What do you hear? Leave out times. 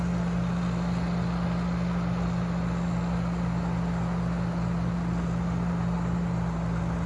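Tamco S7000 tracked combine harvester running steadily while harvesting maize: a constant engine and machinery drone with a strong low hum that holds the same pitch and level throughout.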